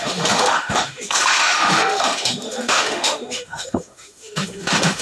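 Heavy knife blade chopping through a large katla carp's head and bone on a wooden block: a series of sharp knocks about a second apart, with voices in the background.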